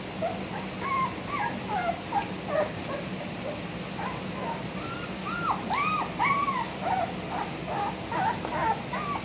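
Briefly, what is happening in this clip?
A litter of three-week-old border collie puppies giving many short, high whimpers and squeaks as they play.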